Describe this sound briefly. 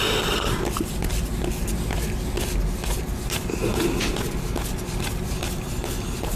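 A stack of 2017-18 Donruss basketball trading cards being thumbed through by hand, one card at a time, each slid off the pile with a soft click in a quick, irregular run.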